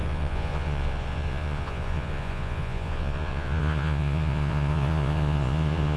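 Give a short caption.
Yamaha MT-10 motorcycle's crossplane inline-four engine running at low speed on the move.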